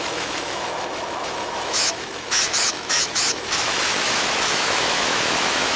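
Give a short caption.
Analog FPV receiver audio losing the signal from the plane.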